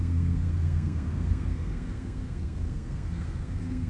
Berlin: Vermessungspunkt Friedel- / Pflügerstraße - Klangvermessung Kreuzkölln ::: 02.12.2010 ::: 19:35
Berlin, Germany, 2 December 2010, 19:35